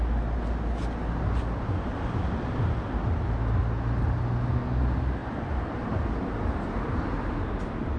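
City street traffic: a vehicle engine runs close by over steady road noise, and its low hum drops away about five and a half seconds in.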